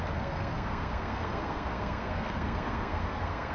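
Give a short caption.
Steady low rumble of city traffic.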